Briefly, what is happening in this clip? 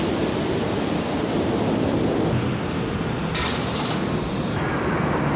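Outdoor ambience: a steady wash of noise.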